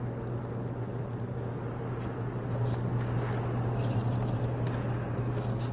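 A low, steady hum from a running pellet smoker, with a few faint crinkles of aluminium foil and light knocks as a foil tray is handled and set on the grate.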